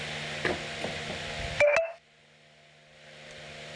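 Two sharp metallic clinks with a short ringing, about two seconds in, as a clutch-pack plate is handled at a transmission clutch drum, over a steady shop hum. Right after them the sound cuts out completely for under a second, then the hum fades back in.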